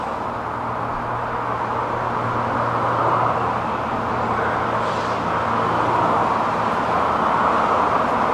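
Stockholm metro train approaching the platform: a steady rumble with a low hum that grows gradually louder.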